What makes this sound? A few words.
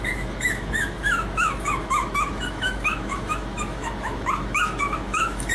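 puppy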